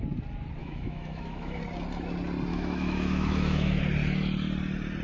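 Motor scooter riding past: its engine drone grows louder, is loudest about three and a half seconds in, then fades as it goes by.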